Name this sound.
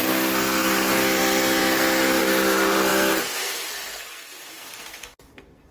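power drill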